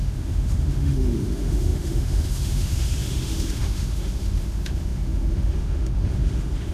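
Steady low rumble of the Ford Bronco on the move, engine and road noise together, with a short falling tone about a second in.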